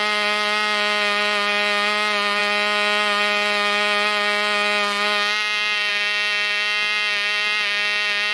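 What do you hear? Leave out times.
Cox .049 Babe Bee single-cylinder two-stroke glow engine running flat out on a 6x3 prop at about 11,000 to 12,000 rpm, a loud, steady, high-pitched buzz.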